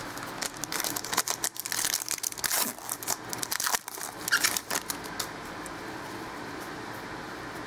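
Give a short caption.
Foil wrapper of a football card pack being torn open and crinkled.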